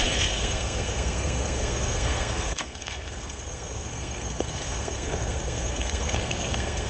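Cast with a baitcasting rod: a swish of the rod near the start, then a single sharp click about two seconds in. A steady high insect trill runs underneath.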